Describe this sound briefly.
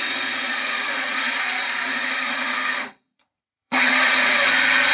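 Parkside 20 V cordless circular saw running and cutting through a board, its motor under load on a nearly flat battery. The saw is heard in four long stretches broken by three short silences.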